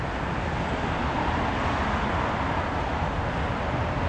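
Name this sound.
diesel locomotive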